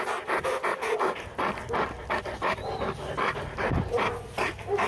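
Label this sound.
dog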